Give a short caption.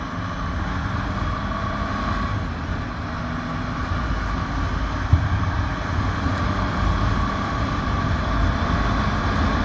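Motorcycle engine pulling out of a hairpin bend.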